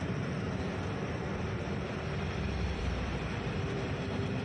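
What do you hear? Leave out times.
Truck's diesel engine running under way with road noise, heard inside the cab: a steady drone with a low engine hum.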